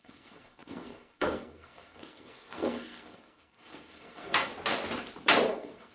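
A door being opened and shut, with a few scattered knocks and scrapes of movement in a small tiled room.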